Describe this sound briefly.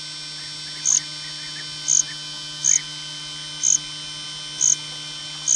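Steady electrical hum made of several fixed tones.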